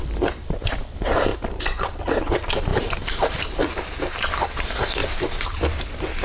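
A person chewing a mouthful of food with the mouth closed, making many small, irregular clicks and smacks.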